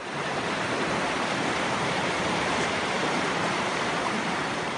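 Steady rushing noise, fading in at the start and tailing off near the end.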